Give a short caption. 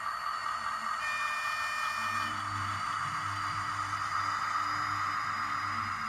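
Model diesel locomotive running along the track: a steady, warbling whine from its electric motor and gears over a low rumble.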